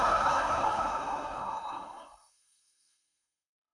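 A woman's long, audible sigh out through the mouth, a deliberate relaxation breath, fading away a little over two seconds in; then complete silence.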